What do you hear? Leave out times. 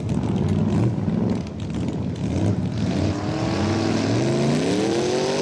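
Mud bog truck engine revving hard.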